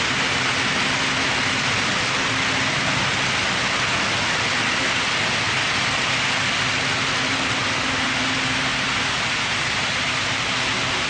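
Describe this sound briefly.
HO-scale model freight train rolling past, a steady whirring rush of wheels on track, with a low hum that swells and fades.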